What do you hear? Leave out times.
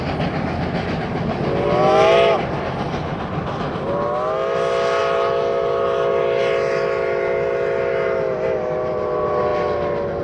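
Reading & Northern 425's steam whistle blows.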